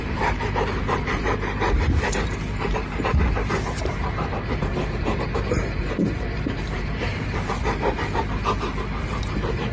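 Bernese mountain dog panting quickly and steadily right at the microphone, with a few dull bumps.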